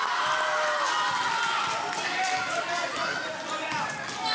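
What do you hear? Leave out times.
Basketball being dribbled on a hardwood gym floor during play, under a continuous mix of spectators' voices.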